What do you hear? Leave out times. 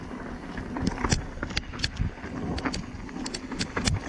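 A bike ridden over rough, rocky ground: dense, irregular clattering and rattling, with wind rumbling on the microphone.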